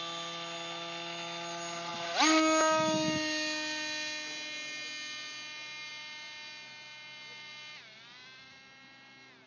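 Electric motor and propeller of a hand-launched foam RC plane whining. It hums steadily at first, then about two and a half seconds in revs sharply up to full power as the plane is thrown, and fades slowly as the plane climbs away. Near eight seconds in the pitch drops as the throttle is eased back, and the sound dies out.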